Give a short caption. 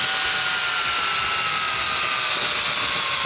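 Cordless drill running under load while drilling a hole through a body-kit over-fender.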